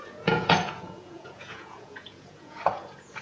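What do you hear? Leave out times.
A spoon stirring thick semolina (sooji) batter in a glass bowl, knocking and scraping against the glass. Scattered sharp clinks.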